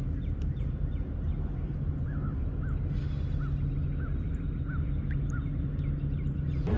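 A bird calls a run of about seven short, evenly spaced notes over a steady low hum. Near the end a louder rushing noise comes in.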